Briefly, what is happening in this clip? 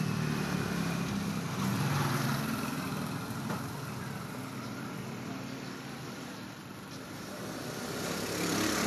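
Street traffic: a motor vehicle engine running close by.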